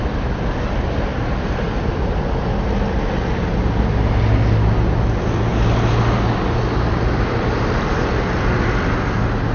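Diesel engine of a fishing boat entering harbour, a steady low drone that swells a little in the middle as the boat passes close.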